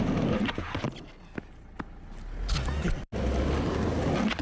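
Skateboard wheels rolling over rough asphalt with a coarse rumble, broken by a few sharp clacks of the board. The rumble fades in the middle, cuts out briefly a little past three seconds, then comes back loud.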